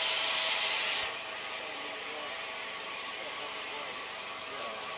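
Steam locomotive 34081, a Bulleid Battle of Britain class Pacific, hissing loudly at the platform; the hiss cuts off suddenly about a second in. A quieter steady rumble of the locomotive and train carries on after it.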